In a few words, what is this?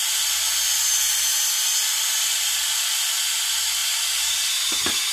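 dental handpiece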